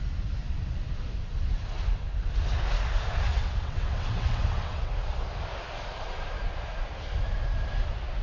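Airbus A320's CFM56 jet engines on the landing rollout, swelling into a loud rush about two seconds in as they spool up for reverse thrust, then easing off.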